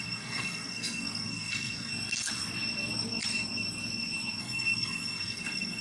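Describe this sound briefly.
Steady, high-pitched drone of insects with a constant shrill tone, over a faint low hum.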